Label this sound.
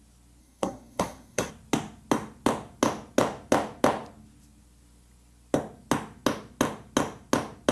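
hammer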